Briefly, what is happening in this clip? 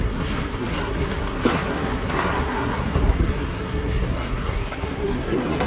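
Wind buffeting the microphone over choppy harbour water.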